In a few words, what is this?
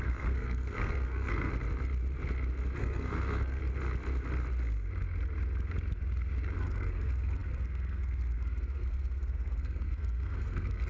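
ATV engine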